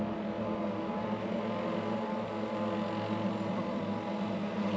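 A motor vehicle's engine running steadily, a low even hum with overtones.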